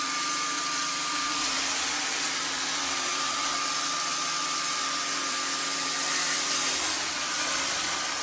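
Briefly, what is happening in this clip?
iRobot Roomba s9+ robot vacuum running as it cleans a hard floor.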